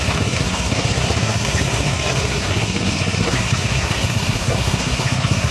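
A small engine running steadily, a low hum with a fast, even pulse, under a constant hiss like running water.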